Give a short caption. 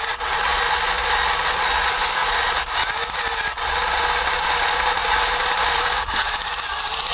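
Vintage Radio Shack RC tank's small electric drive motors and gearbox running, turning the rubber tracks as the remote is tested. The whirring cuts out and restarts several times as the buttons are let go and pressed again.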